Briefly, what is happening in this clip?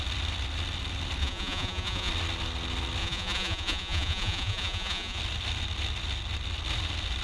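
Wind rushing over a camera microphone on a BMW R1200GS Adventure motorcycle at road speed, with the flat-twin boxer engine's steady running note underneath.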